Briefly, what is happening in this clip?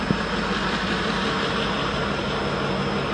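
Diesel-electric locomotive engine running steadily as a freight train pulls away slowly.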